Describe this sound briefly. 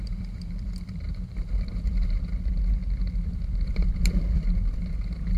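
Jeep engine running steadily with tyre and road noise on a wet road, heard from a hood-mounted camera.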